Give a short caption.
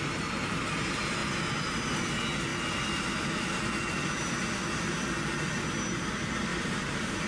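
Jet airliner engines running loud and steady, with high whining tones that slowly fall in pitch.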